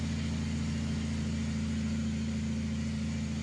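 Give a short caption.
Heavy truck engine running steadily as the truck cruises down the highway, heard from inside the cab as an even, low drone.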